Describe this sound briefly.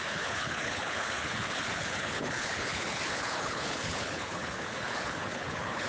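Ocean surf breaking and washing in over shallow water, a steady rush with wind buffeting the microphone.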